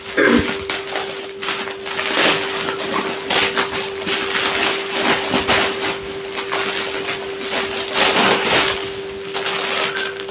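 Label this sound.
plastic packaging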